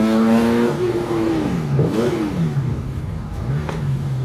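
Carbureted air-cooled Porsche 911 flat-six on Weber 46 IDA carburettors through a merge-collector competition exhaust, heard from inside the cabin. It revs up hard in second gear, then about a second in the throttle closes and the revs fall, with one quick throttle blip before it settles to a lower steady note.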